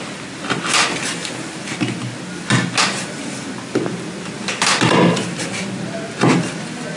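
A small hand-held carving tool scraping and cutting into a carved relief panel in about eight short, irregular strokes, the loudest about five seconds in.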